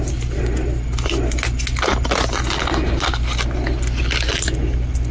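Small clear plastic bead bag crinkling and crackling as fingers handle and open it, a run of irregular crackles starting about half a second in and stopping near the end.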